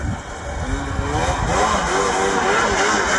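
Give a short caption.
Arctic Cat Alpha One M8000 snowmobile's two-stroke 800 twin revving up and down repeatedly as the sled works through deep powder.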